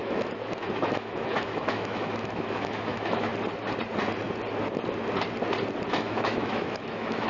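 Heritage passenger train running at speed, heard from a carriage window: a steady rumble and low hum with a continual uneven clicking and knocking of the coach wheels over the rail joints.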